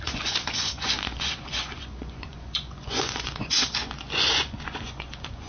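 Close-up eating sounds of a boiled crawfish in sauce being sucked and chewed: wet slurps, smacks and crackling shell in two runs of short clicks, the loudest about three and a half seconds in.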